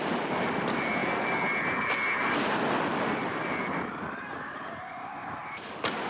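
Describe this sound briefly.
Gunshots cracking out about half a dozen times, each with an echoing tail, over a wailing emergency siren and loud street commotion.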